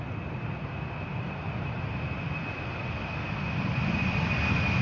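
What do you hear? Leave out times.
Boeing 747-400's four Pratt & Whitney turbofans at takeoff power as the jet rolls past and lifts off: a rumble with a high whine that slowly falls in pitch as it passes.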